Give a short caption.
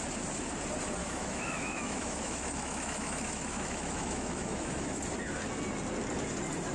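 Small fairground kiddie train running along its track, a loud steady noise with faint voices and a few light clicks.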